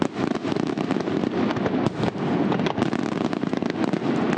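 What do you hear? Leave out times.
Fireworks display at full intensity.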